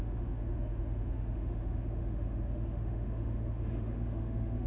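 A vehicle's engine idling steadily, an even low hum heard from inside the vehicle.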